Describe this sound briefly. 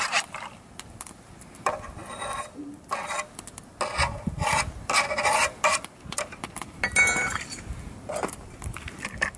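Metal utensils clinking and scraping in a metal camping pot as instant coffee is stirred into hot water.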